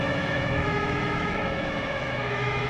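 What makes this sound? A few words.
fire truck siren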